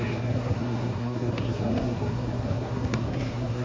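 A steady low hum with a short, high, wavering call near the start, and faint hoof steps in soft arena footing.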